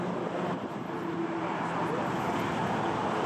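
Airbus A320-216's CFM56 jet engines at taxi idle: a steady, even rumble with a low hum running through it.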